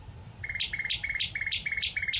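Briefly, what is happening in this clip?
Cambodian tailorbird singing.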